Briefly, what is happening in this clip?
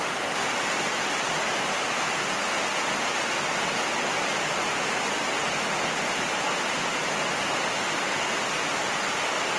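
Heavy rain pouring steadily, a loud, even hiss of drops splashing on a concrete path, gravel and tree leaves.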